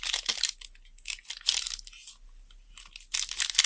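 Foil wrapper of a Magic: The Gathering collector booster pack crinkling and tearing as it is opened by hand. A few crackles in the first second, sparser ones in the middle, then a louder run of crinkling near the end.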